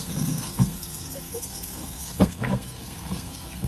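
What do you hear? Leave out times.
Kitchen faucet running steadily into a stainless steel sink as raw salmon fillets are rinsed under the stream.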